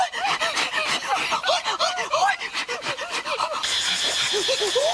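Puppy whimpering and yipping in a rapid run of short high cries. A steady high hiss joins about four seconds in.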